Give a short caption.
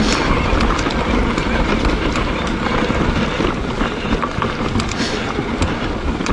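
Mountain bike riding fast down a gravel and rocky trail: a steady rush of tyres rolling over the loose surface, with the bike rattling and sharp knocks as it hits rocks and roots.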